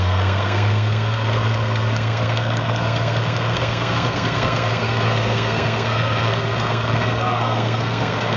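Fiat 1000 DT tractor's six-cylinder diesel engine running steadily under load while pulling a disc plow through soil. Its pitch rises slightly about half a second in.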